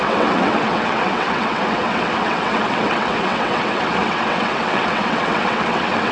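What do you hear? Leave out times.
Stream water running over rocks into a pool, a steady even rush.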